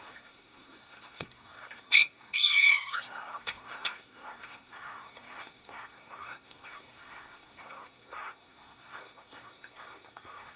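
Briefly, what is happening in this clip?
Newborn husky puppy squealing in a few short bouts of loud, high, wavering cries.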